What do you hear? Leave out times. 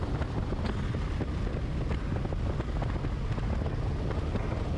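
Steady wind rush buffeting the microphone as a 2021 Bass Cat Lynx bass boat runs across the water. Its Mercury 250 Pro XS outboard and the hull's water noise run underneath.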